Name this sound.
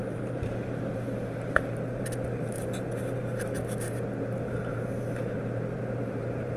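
espresso machine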